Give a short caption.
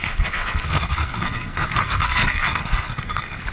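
Mountain bike rolling over dirt singletrack, its tyres rumbling and the bike rattling over the rough trail in a steady stream of small clicks, with wind buffeting the microphone.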